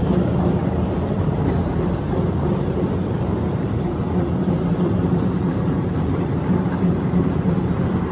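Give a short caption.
A two-colour flexo printing machine running steadily, its rollers turning as the printed paper web winds onto the rewind roll, with a low hum and a thin, steady high-pitched whine.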